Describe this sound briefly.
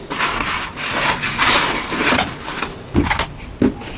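Rustling of plastic wrap and cardboard reel-to-reel tape boxes being handled and shuffled in a parcel.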